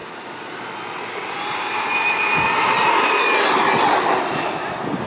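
Traxxas Slash 4x4 RC truck on monster-truck tyres, its electric motor and gears whining over tyre rush as it speeds toward and past at full speed. It grows steadily louder, is loudest about three and a half seconds in, then fades as it goes by.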